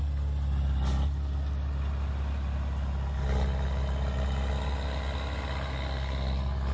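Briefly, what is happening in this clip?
Heavy diesel engines of a dump truck and a small crawler bulldozer running steadily at low speed, a continuous low drone with a few scattered clanks and knocks.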